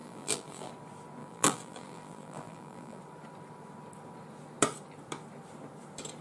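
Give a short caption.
Eating utensils clicking and knocking against a plate or bowl a few times.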